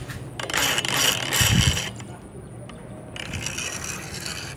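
Fishing reel cranked in two bursts of ratcheting clicks, one of about a second and a shorter one a little over three seconds in.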